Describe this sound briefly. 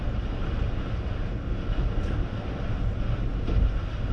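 Steady low rumble of a passenger ferry under way, engines and hull droning, with a few brief clicks and knocks.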